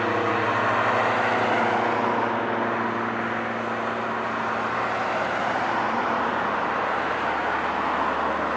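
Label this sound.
light aircraft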